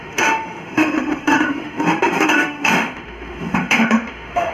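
Aluminium pressure cooker lid being fitted and closed onto the cooker body with no rubber gasket, metal clanking and knocking on metal in about eight knocks, a few of them ringing briefly.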